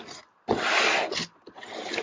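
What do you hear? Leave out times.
A cardboard box set being slid out of a corrugated cardboard shipping case.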